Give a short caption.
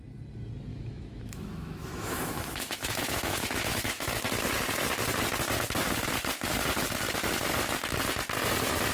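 A Golden Eye 'Green Lightning' (GE-1402) firecracker belt, a long string of small red firecrackers, going off.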